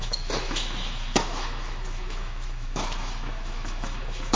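Tennis rally on an indoor hard court: the ball is struck by racquets and bounces, a sharp pop about every second and a half, the loudest a little over a second in, echoing in the large hall over a steady low hum.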